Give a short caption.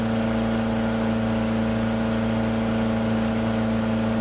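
Towing motorboat's engine running at a steady speed, an even drone that holds one pitch throughout, over the rush of water in the boat's wake.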